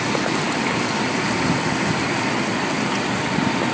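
Steady, even background hiss with a few faint ticks and no distinct event.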